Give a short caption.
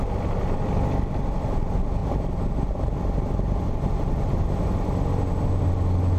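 Cessna 150's Continental O-200 four-cylinder engine and propeller running at low taxi power, heard loud from inside the cabin.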